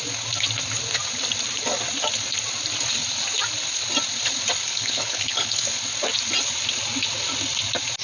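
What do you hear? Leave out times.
Hot oil sizzling with a steady hiss and many scattered crackles as battered cauliflower florets deep-fry; the sound breaks off and resumes abruptly a few times.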